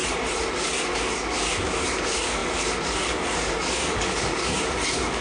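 Paintbrush scrubbing back and forth on paper close to the microphone: quick, even rubbing strokes, about four a second.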